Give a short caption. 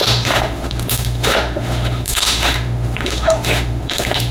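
Thick glossy slime being pressed, folded and kneaded by hand, giving a series of sharp wet pops and crackles.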